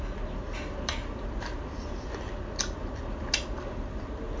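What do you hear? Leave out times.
Close-miked chewing of crispy fried Khmer cakes: a handful of sharp crunches and mouth clicks.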